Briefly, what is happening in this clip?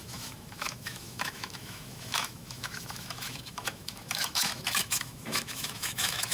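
Hand-handling noises from PC parts: a string of irregular sharp clicks and knocks.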